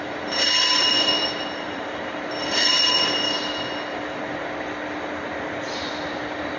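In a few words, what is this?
altar bell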